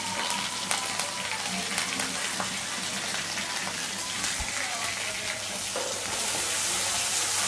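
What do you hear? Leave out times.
Chopped onions sizzling in hot oil in a metal kadai, stirred with a slotted metal spoon that clicks against the pan.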